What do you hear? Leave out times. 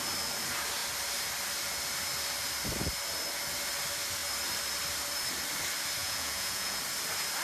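High-velocity pet dryer blowing air through a hose nozzle onto a wet dog's coat.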